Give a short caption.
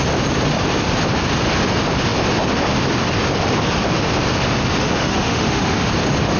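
Tesla Cybertruck at about 70 to 100 mph over grass: a steady rush of wind and tyre noise with no engine note, since the truck is electric. The wind is blowing over the microphone of the camera mounted outside.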